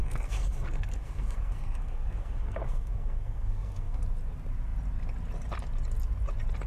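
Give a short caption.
Close-miked chewing and biting of takeout chicken and fried rice, with wet mouth sounds and scattered sharp clicks. A steady low rumble runs underneath.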